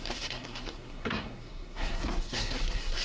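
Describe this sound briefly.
Irregular metal clunks, knocks and scrapes from working a cast-iron hand press with a top handwheel, mixed with paper being handled.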